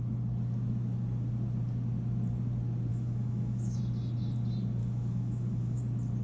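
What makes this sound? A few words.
bird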